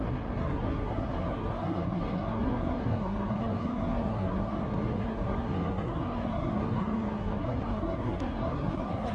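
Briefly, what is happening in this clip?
Honda FourTrax Foreman ATV's single-cylinder four-stroke engine running steadily under way on a dirt road.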